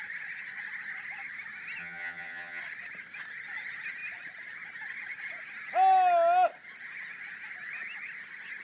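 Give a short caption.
A huge flock of white domestic geese honking and gabbling together in a dense, continuous din. Louder single honks stand out from it now and then, about eight in all, three of them short and in quick succession.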